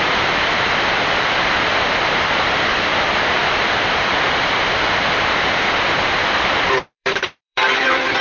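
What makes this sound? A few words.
static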